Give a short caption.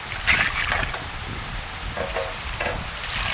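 Water sloshing, pouring and dripping in several separate bouts as a steel ladle scoops cauliflower florets out of a large pot of hot water and lifts them clear.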